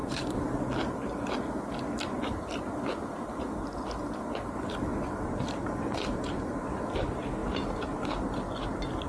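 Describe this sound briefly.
A person eating by hand, chewing fish and leafy greens close to the microphone.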